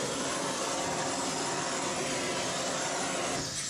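MIG welder arc, a Millermatic 255, running a steady weld that strikes up abruptly and dies away near the end.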